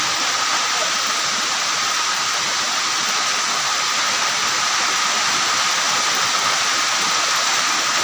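Typhoon downpour: steady, unbroken rain falling on trees and foliage, an even hiss that does not let up.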